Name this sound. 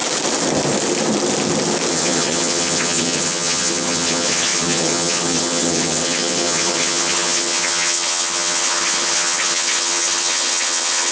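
thunderstorm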